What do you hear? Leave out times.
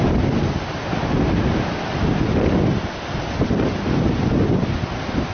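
Storm wind gusting hard on the microphone in uneven blasts, over heavy storm surf breaking on the rocks.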